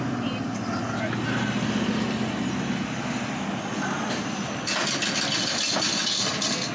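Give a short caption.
Car idling, heard from inside the cabin: a steady low engine hum with faint muffled voices.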